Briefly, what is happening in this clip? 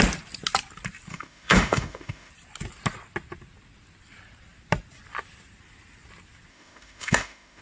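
An axe chopping firewood on a chopping block: about ten sharp blows into the wood at uneven intervals, with smaller knocks between them.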